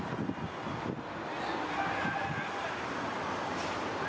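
Steady outdoor background noise: distant road traffic with wind buffeting the microphone.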